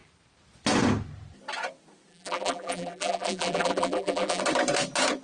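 Steel hinge collars clicking and clinking against a steel shaft as they are turned and handled, with a knock about a second in and a quick run of metallic clicks through the last few seconds.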